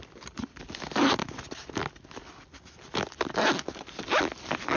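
Zipper of a fabric first-aid kit pouch being pulled in several short strokes as the kit is zipped shut.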